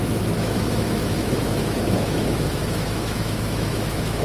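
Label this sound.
thunder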